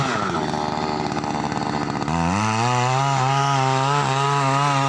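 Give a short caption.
Small petrol engine of a mini weeder (rotary tiller) running at high revs as its tines churn through soil.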